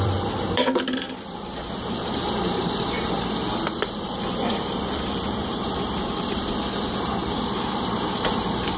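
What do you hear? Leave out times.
A steady room hum.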